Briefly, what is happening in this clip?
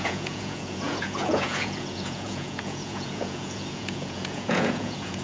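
A steady low machine hum, with a few short, louder sounds over it.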